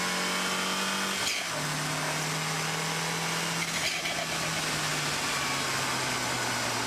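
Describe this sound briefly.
2014 MINI Cooper S's turbocharged four-cylinder engine being driven hard.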